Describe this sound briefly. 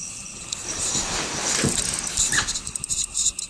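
A cat clawing and pawing at a wall of packed snow.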